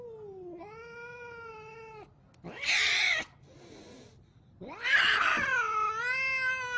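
Domestic cat yowling: long, drawn-out moaning calls that slide down and up in pitch, a short harsh, noisy cry about two and a half seconds in, then the loudest yowl from about four and a half seconds in, lasting over two seconds.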